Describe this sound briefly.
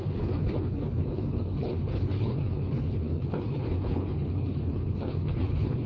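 Diesel-electric locomotive running steadily as the train rolls slowly, heard from the cab, with a few scattered clicks from the wheels and track.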